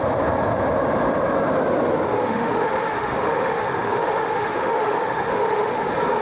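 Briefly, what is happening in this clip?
Express train led by a Class 91 electric locomotive passing through at speed.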